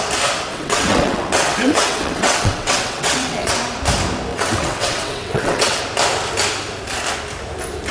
Ruppichteroth, inside DIY store
recorded july 1st, 2008.
project: "hasenbrot - a private sound diary"
Germany